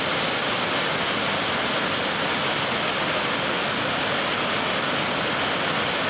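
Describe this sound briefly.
Tahquamenon Upper Falls, a wide waterfall, pouring over its ledge: a steady, loud rush of falling water that does not change.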